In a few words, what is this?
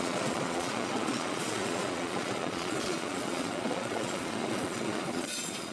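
train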